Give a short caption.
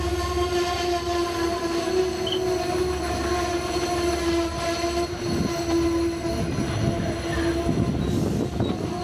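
Amtrak Amfleet passenger cars rolling past and slowing for a station stop, their brakes giving one steady squeal over the rumble of the wheels.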